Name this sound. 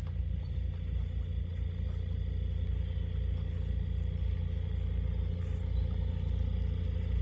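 traffic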